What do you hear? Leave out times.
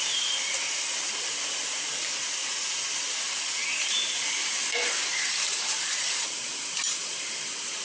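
Ground spice paste (shallot, garlic, chili, turmeric) sizzling in hot oil in a wok as it is stirred.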